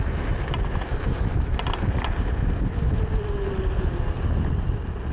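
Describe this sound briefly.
Wind buffeting an action camera's microphone while a mountain bike rolls downhill on a paved road, with tyre rumble and small rattles from the bike.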